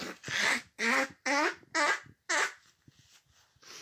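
A high-pitched voice making a run of six short, loud vocal sounds about half a second apart, the first one quieter.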